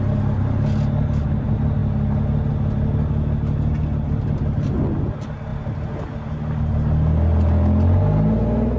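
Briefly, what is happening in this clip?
L10 Cummins inline-six diesel running loud through 6-inch straight-pipe stacks as the truck drives under load.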